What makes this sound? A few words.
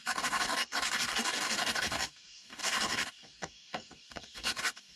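woodworking tool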